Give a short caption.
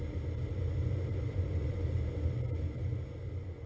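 Avro Lancaster's Rolls-Royce Merlin engines running steadily, first heard from inside the rear gun turret in flight as a deep steady rumble.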